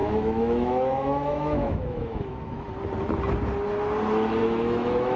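Lamborghini Aventador's V12 accelerating, heard from the open-top cabin: the pitch climbs for about two seconds and drops sharply on an upshift, then climbs again more slowly.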